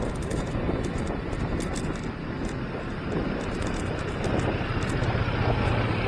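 Wind buffeting the action camera's microphone during a fast bicycle descent at about 16 mph. A motorcycle engine drones steadily underneath and gets louder in the second half as the bike passes it.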